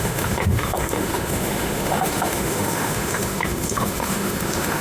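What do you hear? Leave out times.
Kitchen faucet spray running onto a cylindrical metal-mesh vent filter in the sink: a steady hiss of water, with many scattered sharp ticks and drips throughout.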